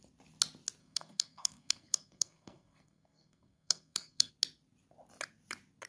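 Hollow plastic ball-pit balls clicking against each other as they shift: a quick run of about eight light clicks, a second run of about four a little later, and a few softer ones near the end.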